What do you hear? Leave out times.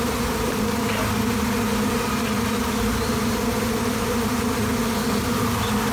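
Honey bee swarm in flight: the steady, dense hum of thousands of bees in the air at once, as the swarm looks for a new home in empty hive boxes.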